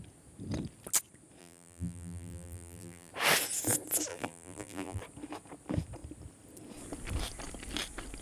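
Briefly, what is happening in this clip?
Close-up eating sounds of mutton biryani eaten by hand: fingers working through the rice, chewing and wet mouth noises made up of many small clicks.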